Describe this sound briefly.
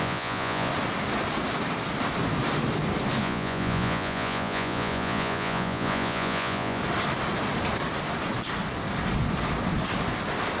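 Heavy rain falling steadily, a dense even hiss, with low rumbles of thunder swelling up a few times.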